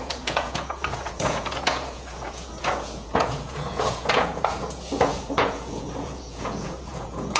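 Irregular clinks and knocks of kitchen utensils against pots and dishes, a few a second.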